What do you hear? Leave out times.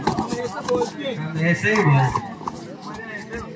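Men's voices shouting and calling out in short bursts during a kabaddi raid, with a few short knocks among them.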